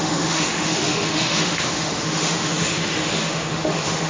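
A pan of egg roast gravy simmering on the stove, a faint steady hiss over low heat.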